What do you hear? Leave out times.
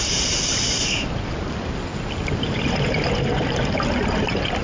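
Scuba diver breathing through a regulator, heard underwater.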